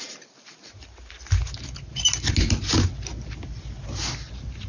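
Hands handling steel carabiners and a thin Dyneema soft shackle: scattered small clicks and rustles, with one sharp click about two and a half seconds in, over a low steady rumble.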